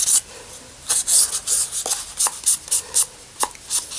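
Short scratchy rubbing strokes on a sealed balsa wood rocket fin, a few a second and uneven, with a light sharp knock about three and a half seconds in.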